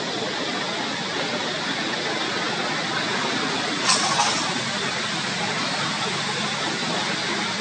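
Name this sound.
ambient noise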